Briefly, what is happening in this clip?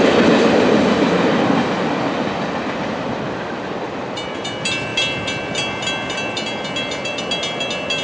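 An intermodal train of Triple Crown highway trailers on rail bogies rolls past, its wheels clattering over the rails.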